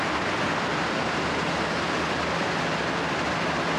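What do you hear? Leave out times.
Steady outdoor rush of road traffic and wind, even and unbroken throughout.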